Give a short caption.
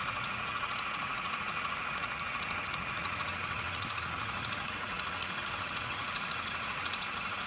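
MINI R60 Crossover engine running with the abnormal noise of a deteriorated water pump pulley, whose rubber friction surface has broken away.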